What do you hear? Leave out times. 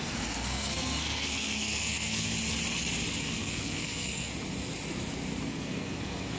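City street traffic on rain-wet roads: a steady hiss of tyres on wet pavement with vehicles passing.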